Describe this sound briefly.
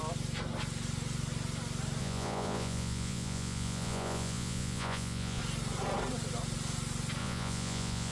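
Pressure washer lance spraying water onto a metal road sign: a loud, steady hiss over a low, even hum from the machine.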